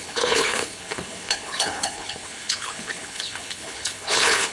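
A person eating rice soaked in hot water straight from the bowl with chopsticks. Two noisy slurps come at the start and again about four seconds in, with chewing and small clicks between.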